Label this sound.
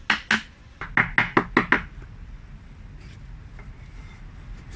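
bamboo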